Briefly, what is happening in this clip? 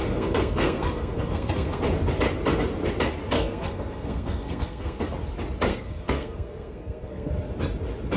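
R46 subway train running into an elevated station, its wheels clacking over rail joints with a steady rumble.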